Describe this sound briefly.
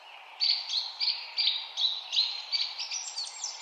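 A wren singing long, fast songs of high trills and twittering notes, phrase after phrase with short pauses, over a steady background hiss.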